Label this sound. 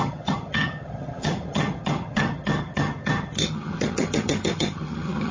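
hammer on anvil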